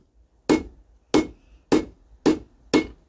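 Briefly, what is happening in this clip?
Hand hammer striking hot steel in a long run of sharp metallic blows, each with a brief ring.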